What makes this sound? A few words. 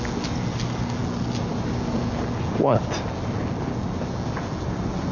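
hum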